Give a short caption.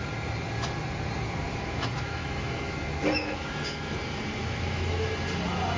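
Steady hum of metal-lathe machinery, with a few light metal clinks from the lathe's toolpost and handles being set by hand.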